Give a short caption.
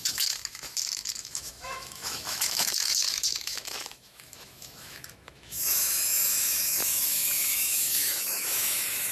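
Aerosol spray-paint can.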